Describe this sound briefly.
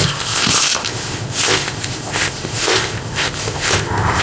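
Slime being squeezed, stretched and kneaded by hand, giving a stream of squishy clicks and crackling pops.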